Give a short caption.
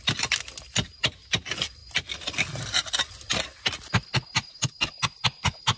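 A hand tool chipping and scraping at a hard wall of pebbly earth and rock.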